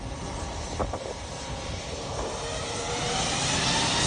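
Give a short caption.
Jet engines of a Ryanair Boeing 737 spooling up for takeoff.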